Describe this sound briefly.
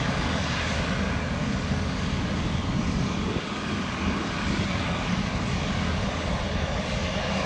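Airbus A350's Rolls-Royce Trent XWB turbofan engines running at low taxi power: a steady jet engine noise that holds level throughout.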